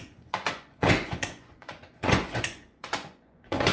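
Creative Memories Border Maker punch cartridge clunking as it is pressed down repeatedly to cut a woven-scallop border into cardstock: a series of sharp punch clicks, about one to two a second, as the cartridge is worked along the paper guide.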